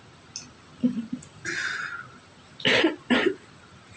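A man coughing twice, two short coughs about half a second apart near the end, against near silence.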